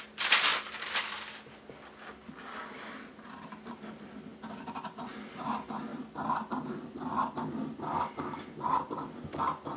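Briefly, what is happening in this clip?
Large fabric shears cutting through organza.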